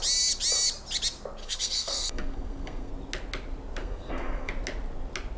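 Small birds chirping in quick repeated notes, then, about two seconds in, a woodpecker tapping at a tree with sharp single knocks roughly two a second.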